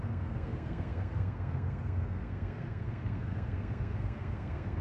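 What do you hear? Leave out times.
Steady low rumble of a passing train.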